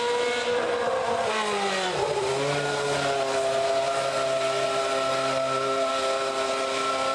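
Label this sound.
race car engine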